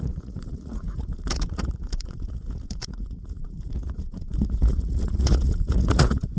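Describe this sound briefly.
Specialized Stumpjumper 6Fattie mountain bike ridden over wet rock slabs.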